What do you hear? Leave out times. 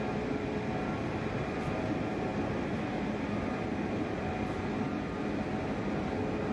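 Steady running noise of a train at a station platform, a dense even rumble with a hum of several steady tones from its machinery.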